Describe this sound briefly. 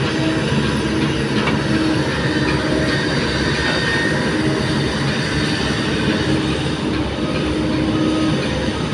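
Kobelco SK200 hydraulic excavator working: a steady diesel engine drone with hydraulic whine as it digs dirt, and a few sharp knocks along the way.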